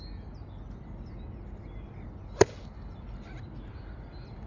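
A 9-iron striking a golf ball: one sharp crack about two and a half seconds in, with faint birdsong behind.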